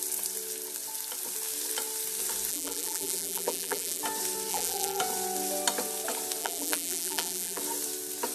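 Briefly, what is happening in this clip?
Chopped onions sizzling as they fry in hot oil in a frying pan, the sizzle starting the moment they go in, with a wooden spatula scraping and clicking against the pan as they are stirred.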